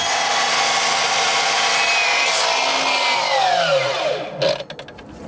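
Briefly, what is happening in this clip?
Milwaukee Fuel sliding mitre saw starting up and cutting through a Thermowood cladding board.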